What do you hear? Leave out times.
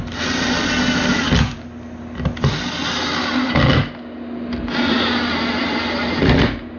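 Cordless drill-driver spinning screws into an oil pump housing.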